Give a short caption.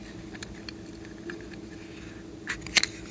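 Small plastic bottles and containers being handled and opened by hand: scattered sharp clicks and taps of plastic caps and lids, in short clusters, over a faint steady hum.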